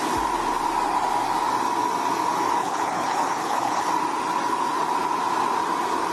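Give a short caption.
Handheld hair dryer running steadily while drying a freshly bathed cat's fur: a constant high whine over the rush of air.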